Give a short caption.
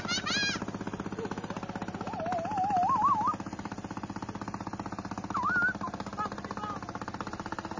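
A boat engine running steadily nearby, a low even drone with a fast thumping pulse.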